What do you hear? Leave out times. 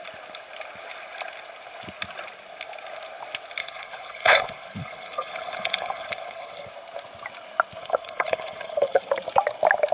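Underwater sound heard through a camera housing.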